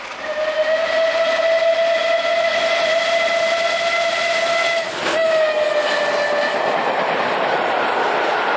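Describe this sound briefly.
Bulleid Battle of Britain class 4-6-2 steam locomotive No. 34067 Tangmere approaching with its train, growing steadily louder.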